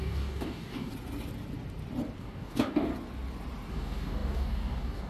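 Low steady rumble of street traffic, with one sharp knock about two and a half seconds in.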